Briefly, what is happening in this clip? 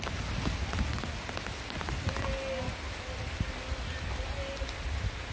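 Rain falling steadily, with scattered sharp drop ticks.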